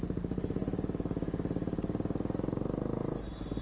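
KTM Duke 200's single-cylinder engine running through an aftermarket full-system exhaust, a loud, rapid pulsing note. The note builds slightly, then dips briefly about three and a half seconds in.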